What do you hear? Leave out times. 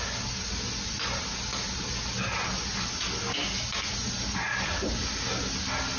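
A man breathing hard and hissing air through his teeth against the burn of a super-hot chili pepper, over a steady background hiss.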